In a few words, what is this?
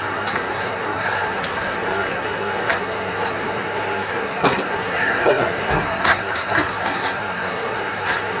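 hammer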